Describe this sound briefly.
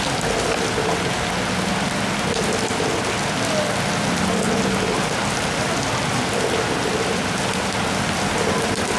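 Rain falling steadily, an even hiss with scattered drops clicking sharply on nearby surfaces.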